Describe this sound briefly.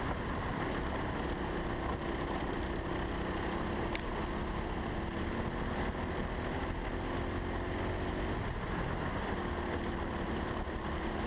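Racing kart engine running hard on track, recorded from on board. Its pitch climbs steadily along each straight and drops back for the corners several times, over a heavy low rumble.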